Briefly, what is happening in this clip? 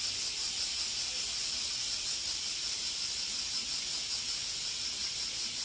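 Steady high-pitched outdoor hiss.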